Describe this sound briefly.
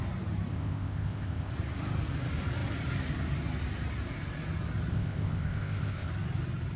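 Street traffic.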